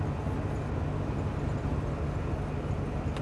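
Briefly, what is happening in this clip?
Truck's diesel engine running steadily at cruising speed with road noise, heard from inside the cab.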